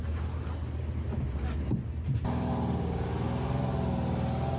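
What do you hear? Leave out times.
Fishing boat engine running steadily.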